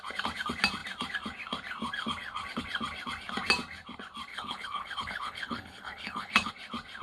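A metal spoon stirring slime in a bowl in rapid, steady strokes, the slime freshly mixed with activator. The spoon clinks sharply against the bowl three times.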